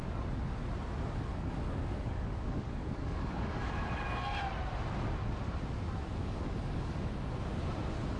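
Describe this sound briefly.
Steady low rumble of wind buffeting the microphone and road noise from a car on the move.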